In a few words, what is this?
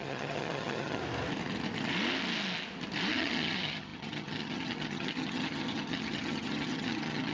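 tractor engine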